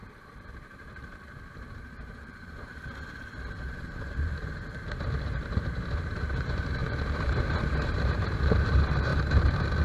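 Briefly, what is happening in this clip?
Motorcycle engine running with wind rush on the rider's camera.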